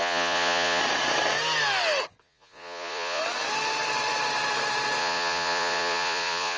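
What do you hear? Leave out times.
Echo DCS-5000 56V battery chainsaw cutting dead black locust limbs in about eight bursts, each a motor and chain whine that rises in pitch as the trigger is squeezed, holds through the cut and falls away on release. Between cuts it is near silent, since the electric saw does not idle.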